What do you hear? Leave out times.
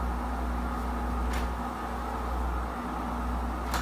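Whirlpool Duet Steam front-load washing machine in its spin cycle at the maximum 1300 RPM spin speed: a steady hum and whir of the fast-spinning drum.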